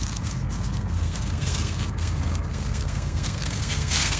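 Dry fallen leaves crunching and rustling under a small puppy running through them, louder about four seconds in as it comes close. A steady low rumble runs underneath.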